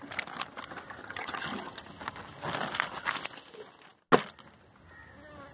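A wet clear plastic bag crinkling and rustling as it is handled and lifted with shucked oyster meat inside, with one sharp click a little after four seconds in.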